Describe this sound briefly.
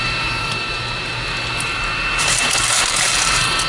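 Jet engine of a railroad snowblower running steadily.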